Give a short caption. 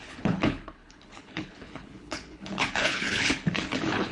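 Cardboard Adidas shoebox being handled: rustling and scraping in irregular bursts, with a few sharper knocks as the box is moved and set down.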